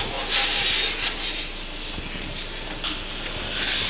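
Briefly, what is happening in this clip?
Soft rustling and rubbing against fabric as a cat rolls and squirms on a chair cushion.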